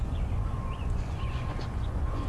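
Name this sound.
footsteps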